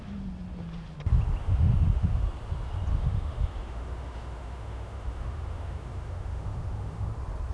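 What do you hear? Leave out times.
A garden rake dragged through loose soil in irregular scraping strokes as the beds are levelled. Birds call over it.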